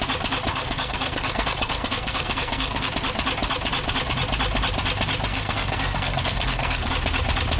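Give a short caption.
1942 Lister 3½/1 CS single-cylinder diesel stationary engine running steadily with a regular rapid beat.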